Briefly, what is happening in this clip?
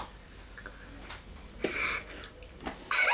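A child's short, muffled vocal outbursts through a full mouth, three in all, the last the loudest, between quiet stretches of eating.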